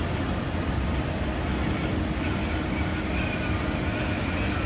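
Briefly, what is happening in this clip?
Steady rumble of a tour bus's engine and tyres on the road, heard from inside the cabin.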